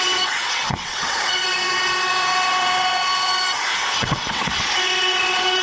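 Compact trim router running at speed with a high, steady whine while it cuts a roundover along the edge of an oak board. The whine comes in three stretches, broken twice by a short knock.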